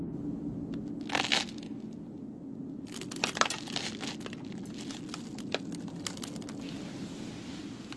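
Short clusters of sharp crackling clicks, with the loudest around the middle, over a steady low hum.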